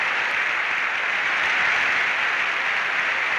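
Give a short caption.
A large stadium crowd applauding, a dense, steady sound of thousands of hands clapping that holds at the same level throughout.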